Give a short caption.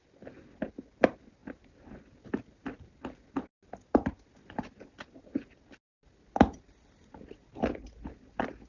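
Close-miked eating sounds from cookies and cream cakes: wet chewing, sticky lip and mouth smacks and sharp crunchy clicks at an irregular pace.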